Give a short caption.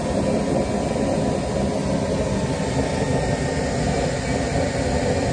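Homemade used-oil burner stove running at full flame: a steady, unchanging rushing noise of flame and air.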